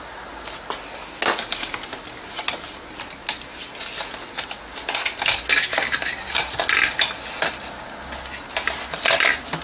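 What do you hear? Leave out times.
Hard plastic and metal parts of a camcorder housing handled and worked apart by hand.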